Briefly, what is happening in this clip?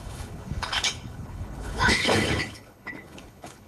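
Clinking and clattering of glass bottles and trash being handled, coming in several separate bursts.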